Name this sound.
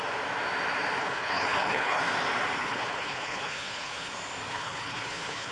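jet engine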